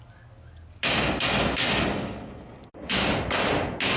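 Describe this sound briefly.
Hammer striking the metal tailgate and hinge of an old pickup's cargo bed.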